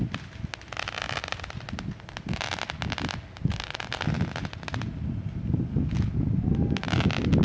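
Fireworks going off one after another, about four shots. Each is a hissing rush as it rises, peppered with sharp crackles.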